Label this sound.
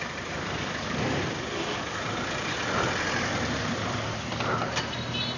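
vehicle engine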